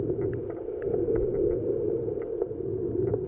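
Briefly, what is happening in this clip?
Muffled underwater sound from a camera held just below the sea surface.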